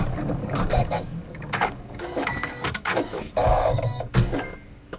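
Irregular rustling and clicking as scraps of quilt batting are sorted through by hand, dying away after about four and a half seconds.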